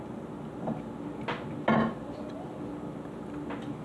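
Small metal parts and tools handled at a workbench: a few light clicks, then a sharp metallic clack with a brief ring about halfway through, over a steady low hum.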